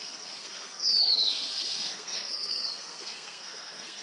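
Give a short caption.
Asian green bee-eater calling.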